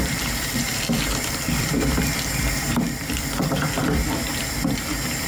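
Wooden spoon stirring potato and courgette in an aluminium pot, knocking against the pot several times over a steady hiss of the simmering pot.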